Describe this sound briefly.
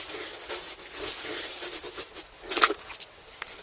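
A hand rubbing and patting a dry spice rub into the surface of a raw tomahawk steak: a soft, wet, hissy rubbing.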